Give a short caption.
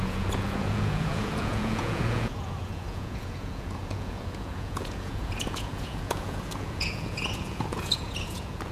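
Tennis ball bouncing on a hard court and struck with rackets in short sharp pops, over a steady low outdoor rumble.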